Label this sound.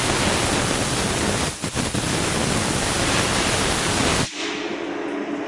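air blow gun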